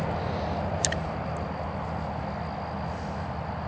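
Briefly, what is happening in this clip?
Road traffic on the highway bridge above the creek.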